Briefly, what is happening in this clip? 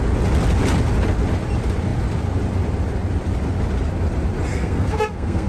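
Diesel engine of a Hino AK3HR Ranger medium bus running steadily with road and tyre noise, heard from inside the cabin: a heavy low drone.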